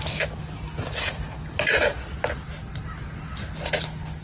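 Knife slicing cooked chicken tenderloins on a wooden cutting board. The blade knocks lightly on the board about six times at uneven intervals, the loudest just under two seconds in.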